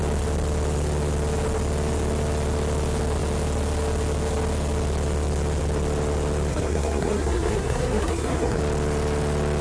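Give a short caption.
Cessna 172's piston engine and propeller droning steadily in flight, heard from inside the cabin.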